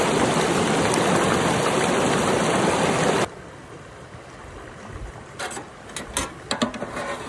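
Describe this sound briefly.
Creek water rushing over a log.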